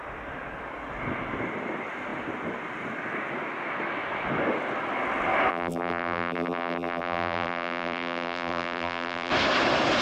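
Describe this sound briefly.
Jet airliner on landing approach passing low overhead: a Virgin Atlantic Airbus A350's Rolls-Royce Trent XWB turbofans.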